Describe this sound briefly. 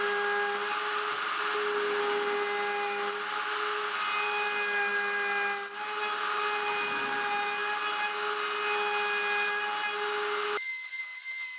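A few faint clicks.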